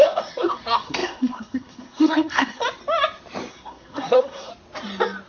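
Laughter breaking out suddenly and going on in repeated bursts.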